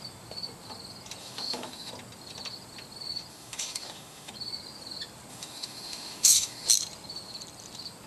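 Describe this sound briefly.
Hand ratchet clicking as it tightens the fastener of a lawn mower's starter-rope guide on the handlebar.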